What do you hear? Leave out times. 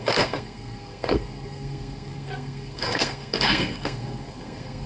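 Handling noise: scattered clicks, rustles and light knocks as wires and clip leads are moved about on a workbench.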